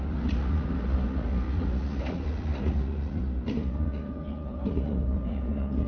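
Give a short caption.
Tram running along its track, heard from on board: a steady low rumble with a faint steady whine and a few sharp clicks.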